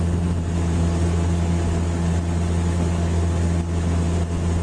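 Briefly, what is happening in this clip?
Freshly repaired Tohatsu outboard motor running steadily under way on a test run, a constant engine tone with no change in speed.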